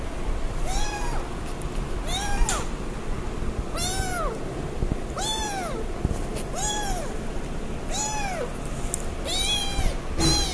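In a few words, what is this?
kitten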